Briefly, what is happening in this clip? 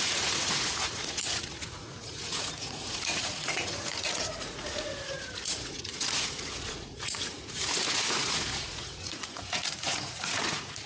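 Grapevine leaves and branches rustling and crackling as they brush past.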